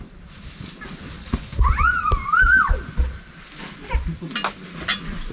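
Footsteps crunching on a gravel floor, with scattered small clicks. About two seconds in, a single high, wavering animal call that rises and then falls, lasting about a second.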